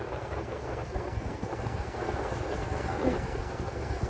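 Motorbike engine running steadily while riding, with wind rumbling on the microphone.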